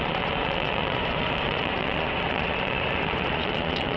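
Fire pump engine running steadily at a constant level, driving a hose that throws a high arc of water.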